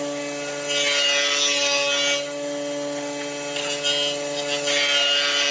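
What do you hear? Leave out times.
Bandsaw ripping a natural tree branch lengthwise, its blade cutting with a steady high whine.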